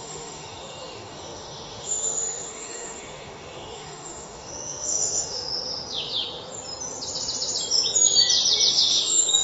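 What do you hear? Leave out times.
Birds chirping and singing, many high-pitched phrases of fast, rapid trills coming one after another, over a soft steady background hiss.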